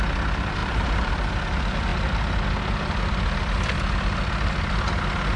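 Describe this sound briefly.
Massey Ferguson 135's 2.5-litre three-cylinder Perkins diesel engine running at a steady speed.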